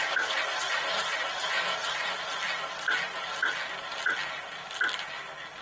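Roulette ball rolling fast around the track of a spinning roulette wheel, a steady whirring that slowly fades as the ball loses speed. Sharp clicks come at lengthening intervals in the second half.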